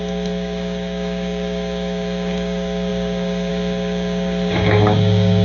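Steady mains hum from an idle electric-guitar amplifier and fuzz pedal rig, with the guitar not being played. A few faint string sounds come in near the end, just before playing resumes.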